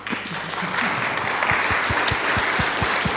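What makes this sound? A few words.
applause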